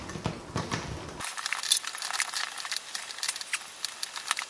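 Scattered light clicks and small knocks of wire and a metal light-fixture canopy being handled as the pendant cord is coiled into the ceiling box and the canopy is pushed up to the mounting plate. The low background hum cuts out abruptly about one and a half seconds in.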